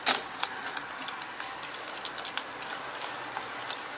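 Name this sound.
stirring pot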